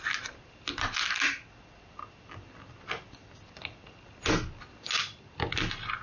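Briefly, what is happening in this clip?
Small magnetic steel balls clicking and snapping together and rasping against each other as they are handled, in irregular clusters of sharp clicks with short pauses between.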